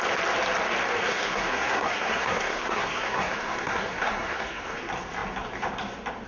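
Audience applause dying away, thinning out into scattered separate claps toward the end.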